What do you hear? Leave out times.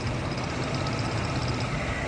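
Workshop machine running steadily under power.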